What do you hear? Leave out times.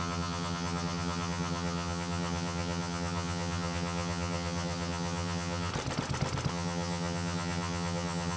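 A 1936 Briggs & Stratton Model H single-cylinder, air-cooled four-stroke stationary engine running steadily with an even firing beat.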